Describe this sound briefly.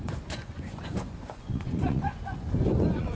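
Wind buffeting the camera microphone.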